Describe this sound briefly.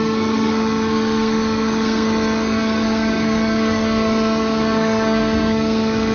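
Hydraulic power unit of a large scrap metal baler, its electric motor and pump running under load as the cylinder swings the lid closed. It makes a steady, unchanging whine with hum.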